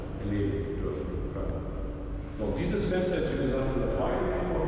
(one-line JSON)
{"title": "Chapel of the hospital, Hamm, Germany - In der Kapelle dea Marienhospitals...", "date": "2014-08-29 18:00:00", "description": "At the end of a guide tour to special places around the “Marienhospital”, Werner Reumke leads us to one of his favorite places in the Martin-Luther-Viertel, the chapel of the Hospital… he often comes here early in the morning, he says, musing over the fantastic colored light reflexes through the windows…\nAm Ende einer Führung zu besonderen Orten um das Marienhospital führt uns Werner Reumke an einen seiner Lieblingsorte im Martin-Luther-Viertel, die Kapelle des Krankenhauses…", "latitude": "51.68", "longitude": "7.82", "altitude": "65", "timezone": "Europe/Berlin"}